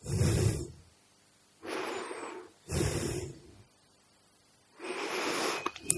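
A person breathing audibly, four short breaths in a row, with a few faint clicks near the end.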